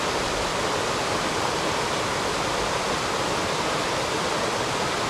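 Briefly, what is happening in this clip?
Waterfalls rushing: steady falling water with no other sound.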